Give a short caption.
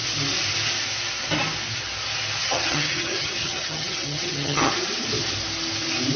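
Pieces of shol fish going into hot oil in a steel wok and frying with a steady sizzle.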